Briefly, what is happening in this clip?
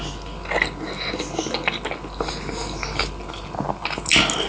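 Close-up mouth sounds of eating: chewing and biting, with irregular sharp clicks and wet smacks, as pan-fried chicken thigh and a lavash wrap filled with cabbage salad are eaten.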